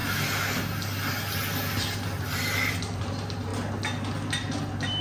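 Milking parlour machinery running: a steady hum with hissing and scattered clicks.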